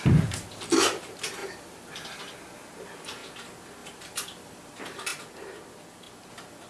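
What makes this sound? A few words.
body fall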